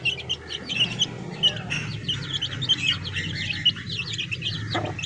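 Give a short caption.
A brood of Aseel chicks peeping continuously in rapid, high chirps as they feed together, with a hen's low clucking coming and going underneath and a few sharp taps.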